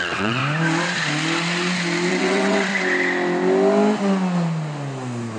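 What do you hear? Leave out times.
1993 Mitsubishi Colt 1.3's four-cylinder engine free-revving through a large single aftermarket exhaust tip.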